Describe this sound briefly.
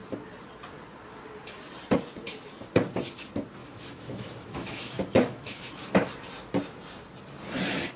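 Hands kneading a soft, slightly sticky dough in a wooden bowl: irregular soft thumps and knocks as the dough is pressed and folded against the wood.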